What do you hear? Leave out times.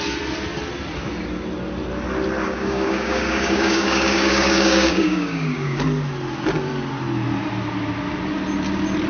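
A vehicle engine revving up and down.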